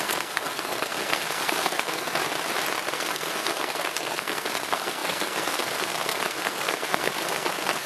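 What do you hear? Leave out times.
Heavy rain falling steadily: a dense, even patter of many small drop ticks that does not let up.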